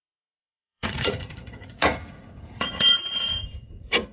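A steel wrench clinking against the lower shock-mount bolt and bracket: a couple of sharp knocks after about a second of silence, a loud ringing metallic clink about two and a half seconds in, and another knock near the end.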